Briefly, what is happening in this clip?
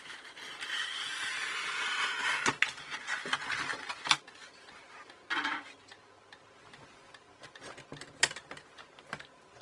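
Snap-off craft knife cutting around the centre of a polystyrene foam plate.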